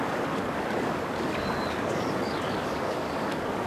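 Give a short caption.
A creek flowing with a steady rush.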